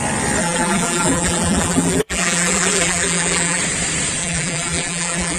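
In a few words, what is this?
vehicle engine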